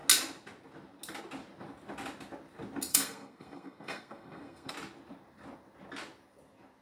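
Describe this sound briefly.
Beko WTK104121W front-loading washing machine with its drum turning the wet load in a wash or rinse tumble.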